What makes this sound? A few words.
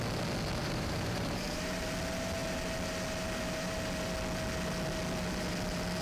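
quadcopter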